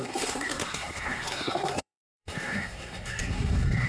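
Domestic pigeons cooing, with faint voices; the sound drops out completely for about half a second midway, and a low rumble builds near the end.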